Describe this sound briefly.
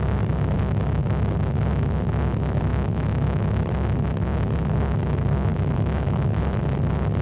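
A loud, steady rumbling noise, heaviest in the low end, with a rough crackling texture over it.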